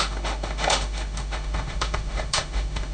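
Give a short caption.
Scissors cutting through the hard clear plastic of a sealed blister pack: an irregular series of sharp snips and cracks of the plastic.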